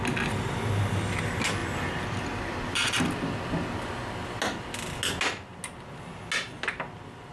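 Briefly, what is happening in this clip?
Irregular small clicks and taps of a Torx screwdriver and tiny screws as the hard-drive bracket screws are taken out of a MacBook Pro and set down.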